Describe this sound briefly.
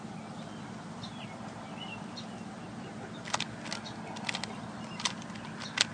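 Rubik's Cube being turned by hand: irregular sharp plastic clicks of the layers rotating, coming in quick clusters with pauses between, over a faint steady hum.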